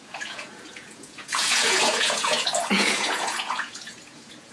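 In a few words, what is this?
pouring water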